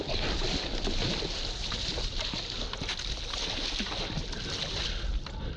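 Water splashing and sloshing around a stand-up paddleboard and its paddle as it is paddled through choppy water, with wind on the microphone. The sound is a steady rush with many small irregular splashes.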